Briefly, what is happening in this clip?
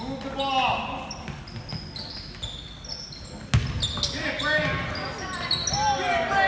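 A basketball bouncing on a hardwood gym floor during play, with many players and spectators calling out and talking in the hall.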